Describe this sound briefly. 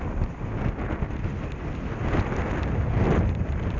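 Wind rushing over a helmet-mounted camera's microphone at skiing speed, mixed with skis hissing and scraping over hard-packed snow.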